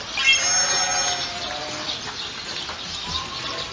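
Sheep bleating faintly: one drawn-out bleat starting about half a second in and lasting about a second, then a fainter short call near the end.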